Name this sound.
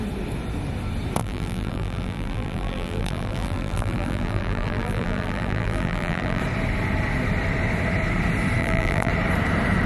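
train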